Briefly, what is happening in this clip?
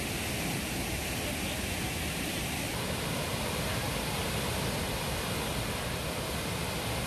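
Waterfall running, a loud steady rush of falling water.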